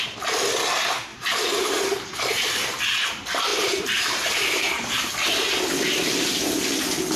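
Milk squirting from a cow's teats into a pail during hand milking, a steady stream of liquid noise broken into rhythmic spurts.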